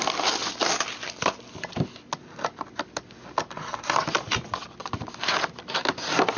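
Plastic shrink wrap on a cardboard trading-card box being slit with a folding utility knife and pulled off as the box is handled: irregular crinkling and rustling with small clicks and knocks.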